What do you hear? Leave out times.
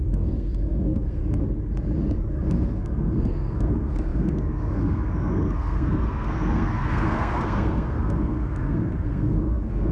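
Steady wind and road rumble on the microphone of a camera mounted on a road bicycle climbing, with frequent small ticks.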